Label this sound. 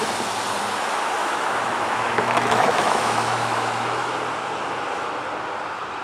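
vehicle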